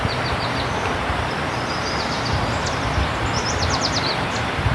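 Small birds chirping over steady outdoor background noise with a low rumble: a quick run of four short high notes near the start, then a fast series of falling notes about three and a half seconds in.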